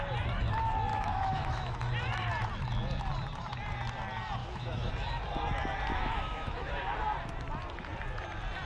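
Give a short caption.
Indistinct shouts and calls of players across an open football ground, rising and falling throughout, over a steady low rumble of wind on the microphone.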